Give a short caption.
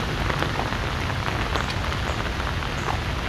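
Steady rain falling, with heavy drops tapping sharply on an umbrella overhead.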